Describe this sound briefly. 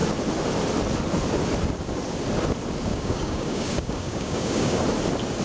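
Steady wind rumbling on the microphone from a ship's deck on the river: a loud, low rushing noise that never lets up.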